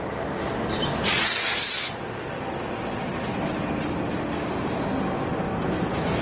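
Norfolk Southern freight train's trailing GE diesel locomotives, an AC44C6M and an ET44AC, passing close by with a steady rumble of engines and wheels on rail. About a second in, a loud hiss of air lasting under a second cuts in sharply and stops suddenly.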